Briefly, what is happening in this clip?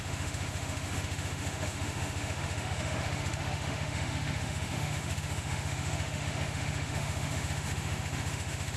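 Vertical band sawmill running steadily as its blade rips lengthwise through a large log, a continuous loud machine drone.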